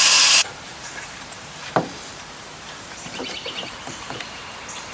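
Table saw cutting through a pine 2x4, a loud steady whine-and-rasp that stops suddenly about half a second in. After it, low-level quiet with one sharp knock about two seconds in and a few faint light ticks later on.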